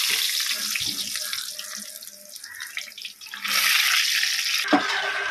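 Medu vadas deep-frying in a large kadai of hot oil: a steady sizzling hiss of bubbling oil, dropping away briefly midway and then loud again. Near the end a steady tone and two sharp clicks come in.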